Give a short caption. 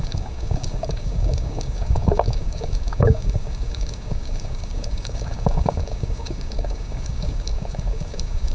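Muffled underwater noise of water moving around a camera's waterproof housing: a low rumbling and gurgling with scattered knocks.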